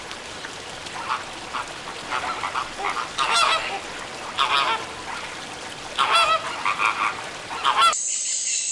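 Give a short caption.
Flamingo flock calling: many goose-like honks in quick, irregular bursts.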